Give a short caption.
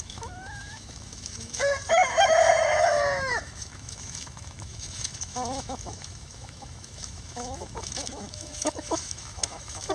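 Chickens clucking while foraging, and a rooster crowing several times.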